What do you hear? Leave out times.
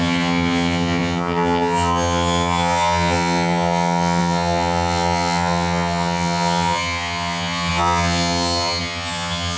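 Petrol brush cutter engine running at high revs while its blade cuts through tall fodder grass, the pitch repeatedly sagging and climbing again as the throttle and load change.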